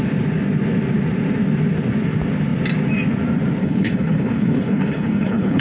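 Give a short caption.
Electric blower forcing air into a charcoal-fired crucible furnace for melting aluminium: a steady, even rumble with the draught-fed fire.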